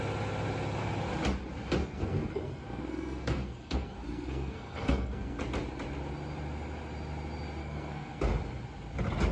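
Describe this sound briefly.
Mack MR front-loader garbage truck's diesel engine revving hard and dropping back, the way a front loader revs to drive its hydraulics for lifting and packing.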